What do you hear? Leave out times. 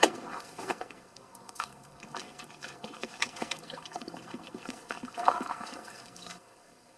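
Liquid poured from a plastic jerrycan into a vehicle's filler neck, glugging and splashing unevenly, with sharp knocks and clicks as the can is handled.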